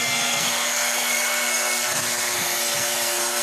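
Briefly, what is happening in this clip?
Electric power saw running and cutting plywood: a steady motor whine over a high hiss, its pitch wavering slightly as the blade loads.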